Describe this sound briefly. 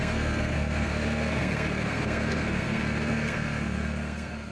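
A motor running steadily with a low hum over outdoor street noise.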